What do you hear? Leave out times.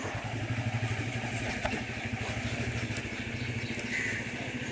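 Royal Enfield Meteor 350's single-cylinder engine running at low road speed, heard from the saddle as an even, rapid beat.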